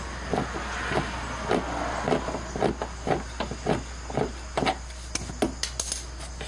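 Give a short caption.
Hand ratchet with a 13 mm socket on long extensions clicking in quick runs as a long bolt is unscrewed, with light metal clinks of the tool, over a steady low hum.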